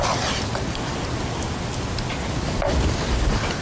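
A few light taps of a wooden spoon against a nonstick skillet as sautéed peach topping is scooped out, one clear tap just after the start and another about three seconds in.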